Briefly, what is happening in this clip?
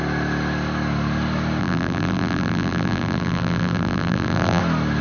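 Can-Am Outlander ATV engine running steadily under load as the quad pushes through deep water, slowly getting louder as it comes closer.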